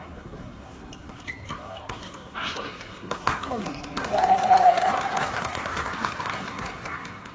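Badminton rally: rackets striking a shuttlecock, a series of sharp clicks spaced under a second apart. About halfway through comes the loudest part, a short voiced cry with a louder spell of general noise, as the rally ends.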